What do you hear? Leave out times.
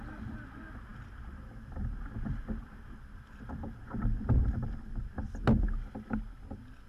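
Water sloshing and splashing against the hull of a plastic Hobie fishing kayak, with rumbling thuds.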